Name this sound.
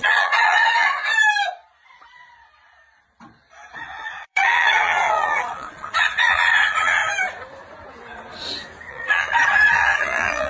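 rooster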